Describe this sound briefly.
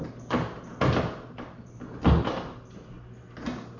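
Hand tools working plastic trim rivets and screws out of a car's underside: about eight irregular short scrapes and clunks, over a faint steady hum.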